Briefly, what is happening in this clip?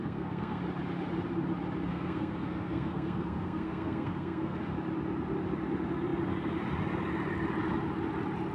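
Vehicle engine running steadily at cruising speed on the highway, with continuous road and wind noise.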